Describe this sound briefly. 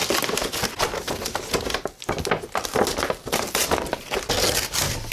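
Clear thin plastic packaging window crinkling and crackling as it is worked out of a cardboard toy box, with dense, irregular sharp crackles throughout.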